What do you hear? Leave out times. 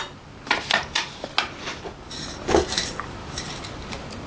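A metal milk-powder tin and its plastic lid being handled.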